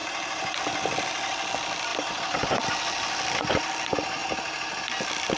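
A 5.9-litre Cummins turbo-diesel idling steadily, with a few sharp clicks and knocks scattered through.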